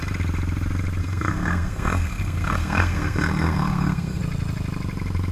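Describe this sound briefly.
ATV engines running at low speed, the throttle rising and falling in pitch as the quads pick their way along a muddy trail.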